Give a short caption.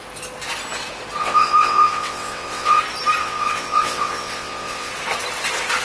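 Hydraulic demolition excavators working: a steady machine hum with scattered knocks and crunches of debris.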